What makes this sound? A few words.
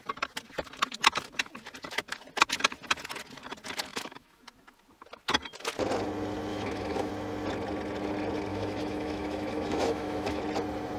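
drill press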